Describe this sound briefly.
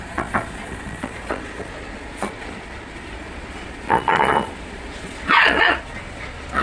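Puppies barking.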